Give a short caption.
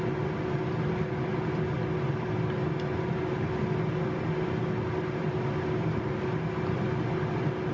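Kitchen range-hood extractor fan running above a gas hob: a loud, even whir with a constant hum.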